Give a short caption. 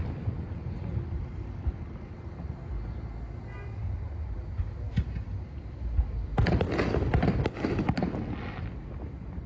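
Aerial fireworks shells bursting at a distance.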